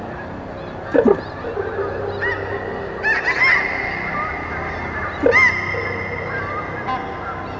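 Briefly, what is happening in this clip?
Experimental sound-art recording.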